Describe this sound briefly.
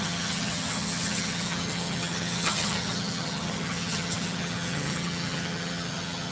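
Tractor engine running steadily under load, driving a grinder-mixer as it grinds shelled corn: a steady low hum with the rushing hiss of the grinding on top.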